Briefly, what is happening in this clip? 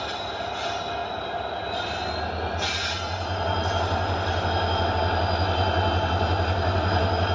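Two coupled WDG4 diesel-electric locomotives (EMD GT46MAC type) running light past at close range.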